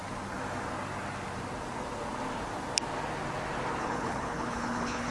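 Steady rumble of road traffic with a low engine hum, and one sharp click about three seconds in.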